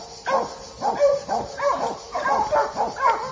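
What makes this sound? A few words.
dog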